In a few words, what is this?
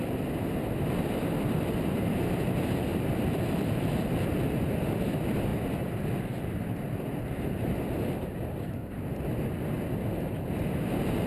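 wind noise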